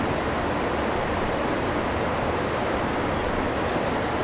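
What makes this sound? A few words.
river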